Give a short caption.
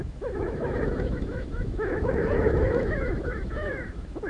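A flock of sandgrouse calling together.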